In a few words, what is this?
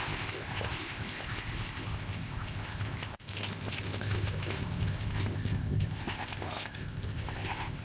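outdoor ambience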